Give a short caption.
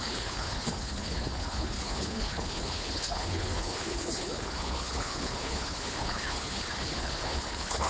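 Outdoor park ambience: indistinct voices of passers-by over a steady low rumble.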